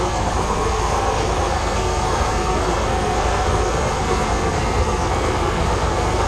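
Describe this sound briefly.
Engine of a vintage Ruston Bucyrus cable-operated excavator running steadily.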